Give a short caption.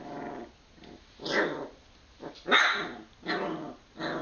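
Young puppy barking.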